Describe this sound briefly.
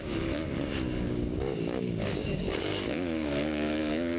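Pit bike's 190 cc Daytona Anima single-cylinder four-stroke engine running hard, its pitch rising and falling over and over with throttle and gear changes, heard from a helmet-mounted camera with wind rushing over the microphone.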